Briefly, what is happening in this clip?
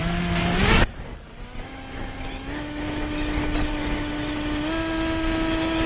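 Multiplex EasyStar's electric pusher motor whining steadily in flight, with heavy wind buffeting on the onboard camera's microphone.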